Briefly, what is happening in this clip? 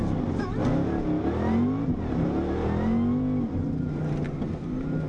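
Performance car engine revving hard, heard from inside the cabin, its pitch repeatedly climbing and dropping.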